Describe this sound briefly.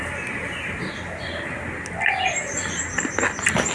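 Birds chirping over a steady background.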